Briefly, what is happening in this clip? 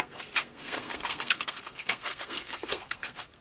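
A sheet of sandpaper rustling and scratching as it is wrapped tightly around a wooden sanding drum by hand and its ends pushed into a slot in the drum, in an irregular run of crinkles and small clicks.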